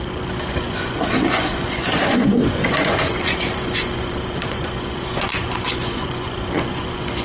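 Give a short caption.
Scattered sharp plastic clicks and rustling as telephone cords and modular plugs are handled and pushed into a white plastic jack adapter.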